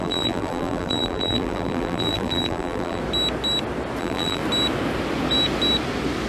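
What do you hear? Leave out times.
DJI drone remote controller sounding its Return-to-Home alert.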